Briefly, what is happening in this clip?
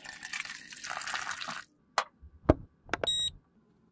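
Close-up handling of lipstick tubes and small cosmetic containers by gloved hands.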